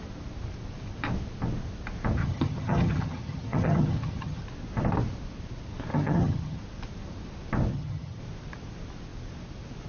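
Plastic two-way radio housing handled and fitted together by hand: a series of irregular, faint knocks and clicks, the strongest about three and a half to six and a half seconds in, stopping about seven and a half seconds in.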